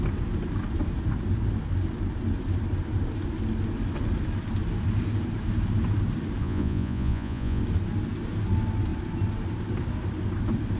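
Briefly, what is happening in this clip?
Steady low rumble of a car driving on a wet road, heard from inside the cabin, with the hiss of rain over it.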